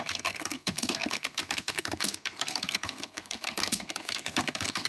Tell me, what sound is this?
Sound effects > Objects / House appliances
CMPTKey Cinematis RandomFoleyVol5 Peripherals Keyboard Generic Typing Fast
Urgent, percussive, rapid typing with a crisp mechanical attack. This is one of the several freebies from my Random Foley | Vol.5 | Peripherals | Freebie pack.
clicky, fast, foley, keyboard, mechanical, percussive, peripheral, rhythmic, typing, urgent